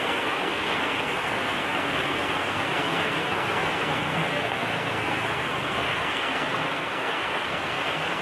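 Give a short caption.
Heavy tropical rain pouring onto a wet, flooded road: a loud, steady hiss. Motorbikes pass through it now and then.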